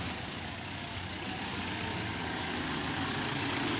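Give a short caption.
Road traffic on a steep hill road.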